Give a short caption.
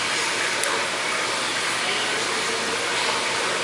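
Steady hiss of background noise.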